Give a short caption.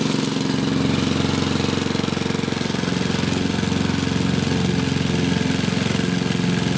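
A 1960s Goodall rotary push mower's 3 HP four-stroke Briggs & Stratton engine running steadily while cutting grass.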